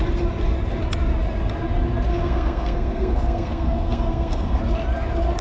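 Wind rumbling on the microphone over a steady droning hum, with faint crowd voices behind.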